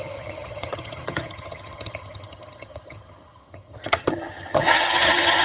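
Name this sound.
coffee machine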